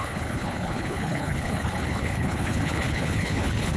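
Motor vehicle engine idling, a steady low rumble that grows slightly louder near the end.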